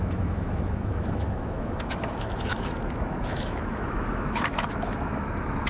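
Small metal clicks and scrapes as rusty nails and scrap are pulled off a magnet-fishing magnet by a gloved hand, several sharper clicks in the second half, over a steady low rumble of road traffic.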